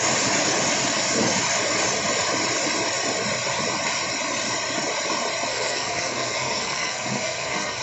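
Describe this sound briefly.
Water cascading over rocks.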